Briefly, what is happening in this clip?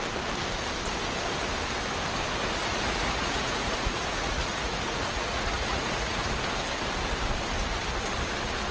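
Heavy rain falling, a steady even hiss.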